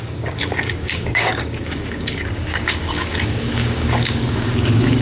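Metal spoon and fork clinking and scraping against a glass bowl of bakso and rice while eating, in scattered sharp clicks over a steady low hum.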